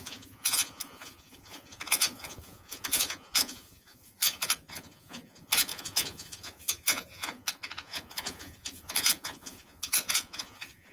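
Adjustable wrench clinking on a nut of a steel cultivator mounting clamp as it is worked and reset on the nut: a series of sharp, irregular metallic clicks.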